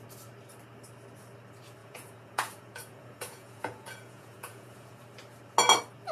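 Scattered light knocks and taps of hands handling things on a kitchen counter, with a louder clatter about six seconds in, over a steady low hum.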